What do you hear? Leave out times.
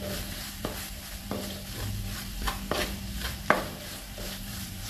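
Wooden spatula stirring and scraping a thick masala of spice powders, tomato and onion around a clay kadai, with irregular knocks against the pot. A faint sizzle of frying runs underneath.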